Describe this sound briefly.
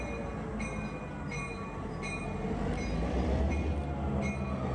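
Diesel locomotive hauling a passenger train at low speed.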